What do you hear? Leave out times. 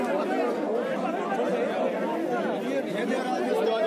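Crowd chatter: many people talking over one another at once, close around the microphone, with no single voice standing out.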